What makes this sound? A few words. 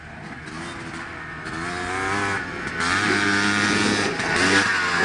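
dune buggy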